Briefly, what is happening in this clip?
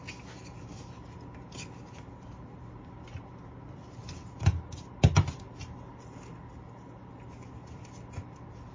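Small walnut kumiko pieces being fitted by hand into a hexagonal lattice panel: light wooden clicks, taps and scraping, with a few louder snaps as pieces seat.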